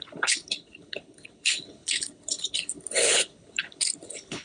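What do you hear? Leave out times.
Close-miked eating: chewing with irregular sharp clicks and wet squishes as sauce-coated Dungeness crab is pulled apart by hand.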